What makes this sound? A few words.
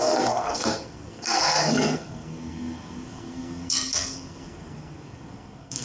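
spoon in pan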